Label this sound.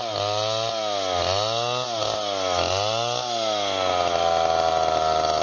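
chainsaw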